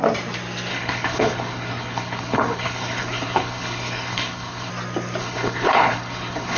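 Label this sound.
vegetable chopper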